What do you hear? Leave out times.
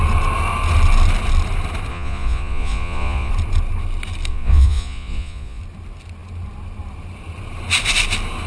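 Wind rushing and buffeting over an outside-mounted GoPro on a Toyota Land Cruiser Prado driving fast over sand dunes, with the engine rising and falling underneath.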